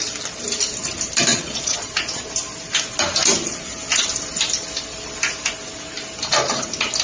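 Banana fritter dough balls deep-frying in a pot of hot oil, a steady sizzle, with repeated short clinks and scrapes of a wire skimmer against the metal pot as the fritters are turned and lifted out.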